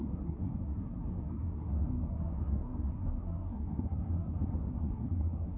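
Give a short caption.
Steady low road and engine rumble of a car driving, heard from inside the cabin.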